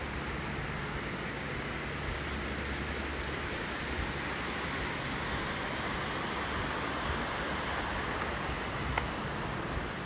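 A steady rushing noise with a faint low hum underneath, unchanging throughout.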